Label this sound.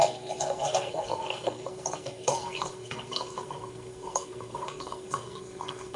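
coffee pouring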